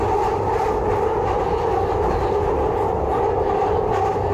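Glasgow Subway car running through the tunnel, heard from inside the carriage: a steady, loud rumble of wheels and running gear with a constant droning tone over it.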